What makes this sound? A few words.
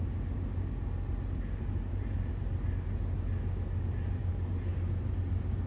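engine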